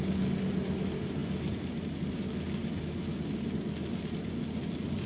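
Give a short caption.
Steady in-cabin drone of a Toyota Rush at road speed: engine hum and tyres on a wet road, with rain hissing on the car's body.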